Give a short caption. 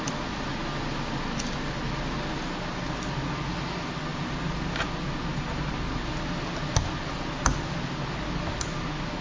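Small sharp clicks and taps of computer hardware being handled as an Intel i7-7700 processor is fitted into a motherboard's CPU socket.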